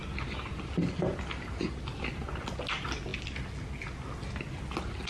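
Close-miked eating of crunchy breaded fried chicken legs: biting and chewing, with two sharp crunches about a second in and softer ones later.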